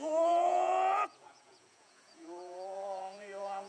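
Loud, drawn-out roaring cry of the masked Rangda performer in a Balinese Calonarang drama, rising in pitch for about a second. After a pause comes a second, quieter cry held at a steady pitch.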